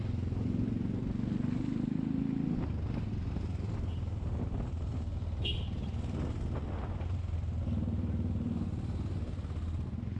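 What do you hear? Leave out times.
Suzuki motorcycle engine running while riding at low speed.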